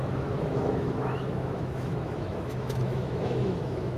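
A steady, low mechanical hum, like an engine running, with no change in pitch.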